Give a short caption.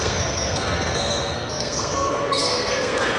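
Basketball play on a hardwood court.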